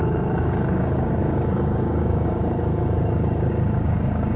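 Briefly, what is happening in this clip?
Helicopter engine and rotor noise, a steady drone with a low hum and a faint high whine.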